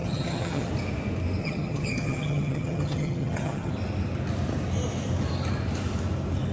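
Badminton rally: a few sharp cracks of rackets striking the shuttlecock, with short shoe squeaks on the court. Under them runs a steady low hum with voices in a large hall.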